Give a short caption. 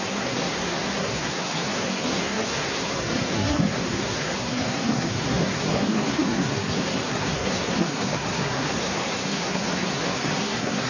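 Flash floodwater rushing past as a torrent.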